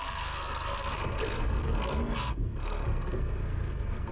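Mechanical ticking and whirring of a big-game lever-drag fishing reel working under load with a bluefin tuna on the line, over the steady low running of the boat's engine.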